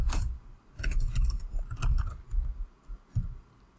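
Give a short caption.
Computer keyboard keystrokes, typed in short irregular runs with brief pauses between them.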